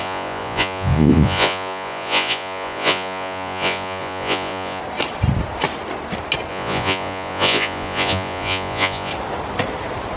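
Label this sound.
knocks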